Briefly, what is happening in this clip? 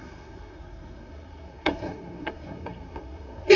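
Domestic cat meowing in answer to being called for food.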